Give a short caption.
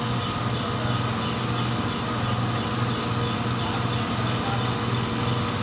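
A steady engine-like drone under a continuous even hiss, with puris deep-frying in a large karahi of hot oil.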